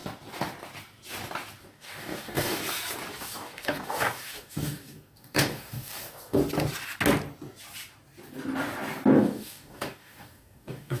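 Craft materials being handled: a sheet of paper rustling as it is laid out, with irregular knocks and taps as a plastic ruler and scissors are set down on a cloth-covered table. The loudest knock comes about three quarters of the way through.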